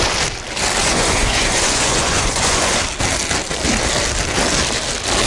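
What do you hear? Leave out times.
Large clear plastic bag packed with straw, crinkling and rustling as hands press down on it and gather its neck to close it: a dense, continuous crackle.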